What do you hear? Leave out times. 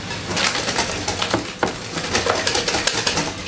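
Hand whisk clinking and scraping against a mixing bowl in quick, irregular strokes as flour is mixed into cake batter, over a steady low hum.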